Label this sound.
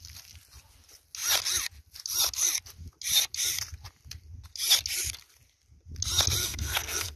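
footsteps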